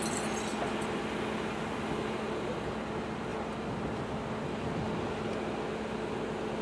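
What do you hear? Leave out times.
Steady engine drone with a constant low hum from a fire engine and ambulance idling. A few faint short ticks sound now and then.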